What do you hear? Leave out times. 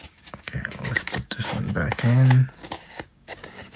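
Stiff paper cards and inserts being handled: light rustles, scuffs and small clicks as they are turned over and sorted.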